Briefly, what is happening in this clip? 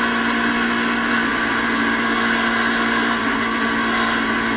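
Motorcycle engine running steadily at highway cruising speed, holding a nearly constant pitch, under a continuous rush of wind and road noise.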